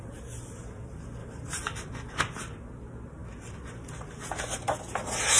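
Pages of a large picture book being handled and turned: a single sharp tap about two seconds in, then paper rustling and sliding near the end.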